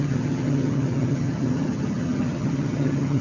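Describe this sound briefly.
A light aircraft's piston engine and propeller drone steadily, heard from inside the cabin in flight: a loud, even hum with a low pitch that does not change.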